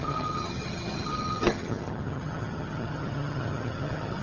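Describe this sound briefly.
Tractor engine running, heard from the cab of a tractor carrying a front-mounted snow plow.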